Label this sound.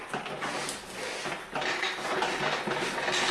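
dolly casters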